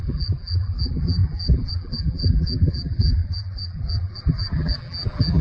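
An insect chirping steadily, about three short high chirps a second, over wind rumbling on the microphone. A faint drone of a distant light-aircraft engine enters about four and a half seconds in.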